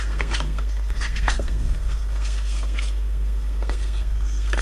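A thin paper instruction booklet being opened and its pages flipped by hand: faint, scattered rustles and crinkles of paper.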